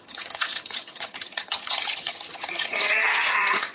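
Foil wrapper of a Pokémon booster pack crinkling and crackling as it is torn open by hand. A brief wavering high-pitched squeal, the loudest sound, comes about two and a half seconds in.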